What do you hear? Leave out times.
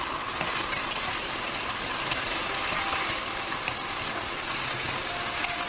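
Sliced onions and tomatoes sizzling in hot oil in a metal wok, stirred with a steel ladle that gives occasional light clicks and scrapes against the pan.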